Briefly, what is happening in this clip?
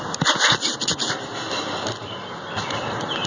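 Handling noise from the recording phone as it is moved and set in place.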